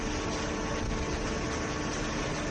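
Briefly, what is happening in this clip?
Hydraulic cardboard baler and its feed conveyor running: a steady machine drone with a few faint steady hums.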